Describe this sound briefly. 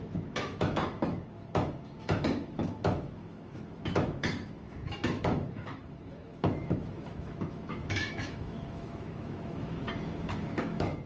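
A butcher's cleaver chopping mutton on a chopping block: repeated sharp chops in quick runs of several strokes, with short pauses between the runs.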